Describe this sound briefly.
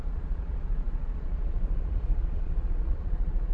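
Stock 1991 Honda Civic Si's D16A6 1.6-litre four-cylinder idling steadily, heard from inside the cabin.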